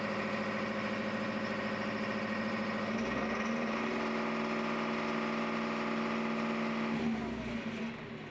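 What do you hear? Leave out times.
The 2010 John Deere 7130 tractor's six-cylinder diesel engine is started with the key and catches straight away, heard from inside the cab.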